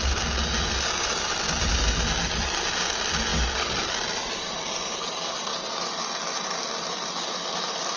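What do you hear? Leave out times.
Handheld gas soldering torch burning with a steady hiss, its flame heating a silver buckle tip to flow solder onto a rope edge and flower.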